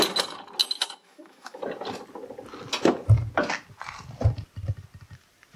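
Irregular clattering knocks and rattles, with a few dull low thumps between about three and four and a half seconds in, dying away toward the end.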